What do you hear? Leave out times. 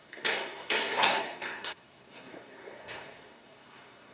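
Sheet-steel smoker box being handled: a series of separate metallic clanks and rattles, with tools and hardware set down on its top and its hinged steel door swung open.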